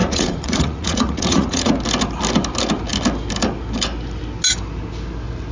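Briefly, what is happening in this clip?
Ratcheting service-valve wrench clicking rapidly as it turns the hex stem of an air conditioner's suction-line service valve open.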